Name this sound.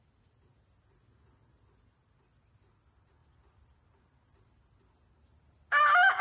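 rooster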